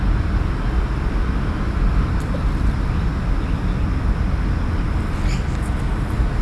花蓮市民生里, Taiwan - Sitting by the river
Sitting by the river, Environmental sounds, Birdsong
Binaural recordings
Zoom H4n+ Soundman OKM II
Hualien County, Taiwan, 24 February 2014